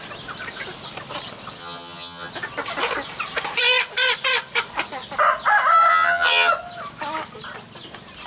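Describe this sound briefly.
Young chickens clucking and calling while feeding.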